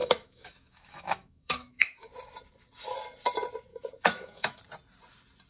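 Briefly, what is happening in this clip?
Kitchenware knocking, clattering and scraping as a baked breakfast is worked loose and turned out of its dish.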